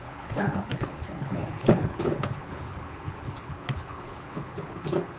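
Scattered clicks and light knocks of containers and food being moved about inside an open refrigerator, the sharpest knock about one and a half seconds in.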